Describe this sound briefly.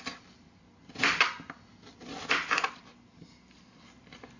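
Kitchen knife slicing a peeled cucumber into rounds on a plastic cutting board.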